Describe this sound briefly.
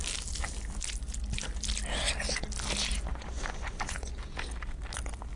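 Close-miked eating: a mouth chewing big handfuls of biryani rice, with many sharp crunches and wet mouth clicks, and fingers squelching through curry and rice. A steady low hum runs underneath.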